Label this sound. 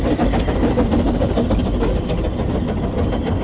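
steam train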